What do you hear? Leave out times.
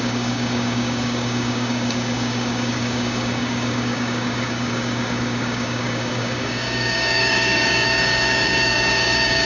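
CNC vertical machining center running with a steady hum and a few sharp clicks.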